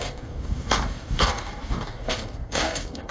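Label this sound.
chicken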